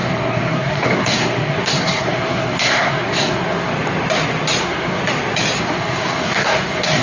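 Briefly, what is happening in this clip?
Metal spatula stirring chicken in a metal frying pan, scraping and knocking against the pan in irregular sharp clinks.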